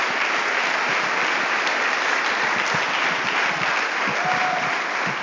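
Audience applauding, the clapping starting to die down near the end.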